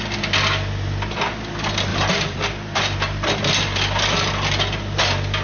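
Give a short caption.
A Bobcat E32 mini excavator's diesel engine runs steadily while its bucket digs into a pile of broken retaining-wall stone. Stones clatter, scrape and knock together again and again.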